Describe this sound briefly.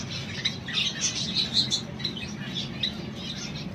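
A flock of captive finches and other small cage birds chirping and calling without pause, many voices overlapping into a dense chatter that swells into louder bursts several times.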